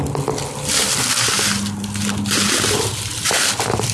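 Footsteps crunching through dry leaf litter on a forest floor, about four steps roughly a second apart, the last the loudest.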